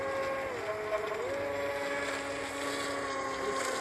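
Small brushless electric motors and propellers of an RC air boat whining steadily. The pitch drops briefly about a second in and then comes back up. After that a second, lower tone runs alongside the first: the two motors are at different speeds, as in differential-thrust steering.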